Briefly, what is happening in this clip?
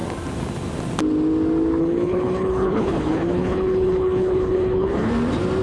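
Turbocharged three-cylinder Sea-Doo RXP-X 260 jet ski engine running hard, its pitch climbing and falling several times as the throttle is worked.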